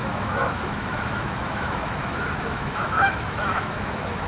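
Geese honking a few times, the loudest call about three seconds in, over steady low background noise.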